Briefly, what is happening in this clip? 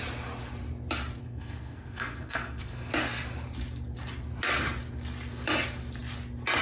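A metal spoon stirring spaghetti with meat sauce and cheese in a bowl.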